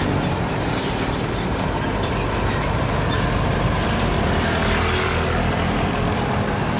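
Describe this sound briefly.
Hino tanker truck's diesel engine running steadily as the truck drives past.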